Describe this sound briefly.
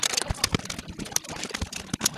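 Dense small clicks, taps and scrapes of screws, a screwdriver and plastic parts as the plastic cabinet of a portable cassette radio is unscrewed and taken apart.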